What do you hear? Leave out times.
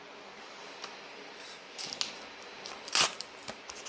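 Plastic shrink-wrap film being cut and peeled off a small cardboard box: quiet crinkling with scattered small clicks.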